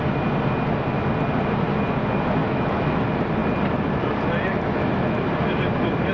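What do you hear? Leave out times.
A moving bus heard from inside the cab at the front, its engine and road noise making a steady, loud drone without a break.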